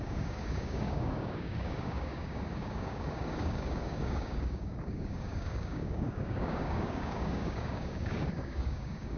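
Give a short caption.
Wind rushing over a GoPro's microphone during a ski descent, mixed with skis sliding on groomed snow.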